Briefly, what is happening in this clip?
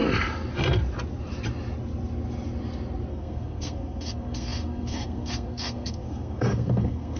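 Hand work on the rubber anti-vibration mounts of a Stihl cut-off saw.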